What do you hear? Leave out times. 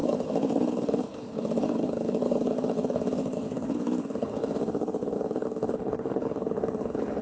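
Two-stroke dirt bike engine running as it is ridden at low speed, the revs rising and falling with the throttle.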